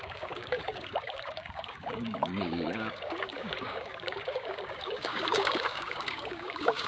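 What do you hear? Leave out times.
Water sloshing and trickling around a person wading chest-deep in a muddy waterway while handling a fish and a mesh bag, with faint voices.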